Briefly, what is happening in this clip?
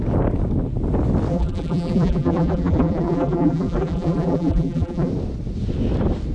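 Heavy wind buffeting the microphone of a camera moving downhill on skis: a dense, low rumbling noise that swells and drops briefly a few times.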